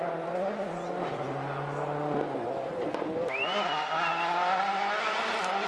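World Rally Car's turbocharged engine revving hard under load, its pitch climbing and then dropping at several gear changes.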